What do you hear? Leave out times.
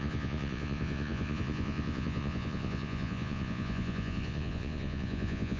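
Gasoline-engine tamping rammer (jumping-jack compactor) running at full throttle, its foot pounding loose soil in a rapid, even rhythm.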